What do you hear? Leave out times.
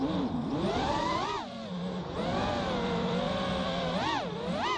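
FPV racing quadcopter's brushless motors (EMAX RedBottom 2300 kV on 4S) spinning three-blade 5-inch props, their whine rising and falling in pitch with the throttle.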